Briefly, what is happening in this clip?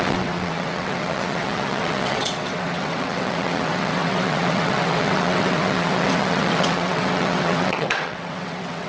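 A steady machine hum with a low drone, and scattered clinks and knocks as a metal shelf bracket and a spirit level are handled and set against a wall.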